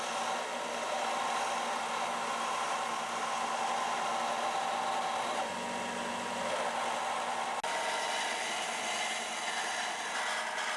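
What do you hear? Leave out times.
Belt sander running with a high-carbon steel knife blade pressed against its abrasive belt, giving a steady grinding hiss over a thin motor whine. The texture of the grinding shifts a few times between passes, with two short dips in loudness.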